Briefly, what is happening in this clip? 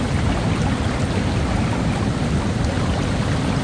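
Steady rushing of a river over shallow rapids, heaviest in the low range.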